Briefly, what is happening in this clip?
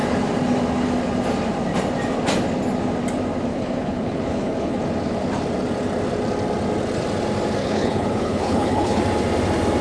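Tranz Rail DC-class diesel-electric locomotives running at close range.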